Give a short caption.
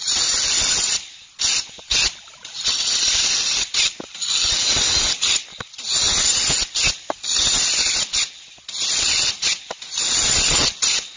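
Handheld circular saw cutting shallow cross cuts into stacked teak boards.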